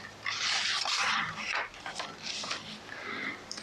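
Paper rustling as a page of a picture book is turned by hand, with a sharp tap a little before the middle and lighter rustles after it.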